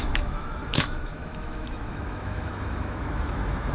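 WE G17 gas blowback airsoft pistol firing two shots about a second apart, with a lighter click between them, then no more shots. It runs on propane chilled to about 1 °C, and in that cold the gas is too weak to cycle the slide fully, so the slide catches midway and the pistol stops firing.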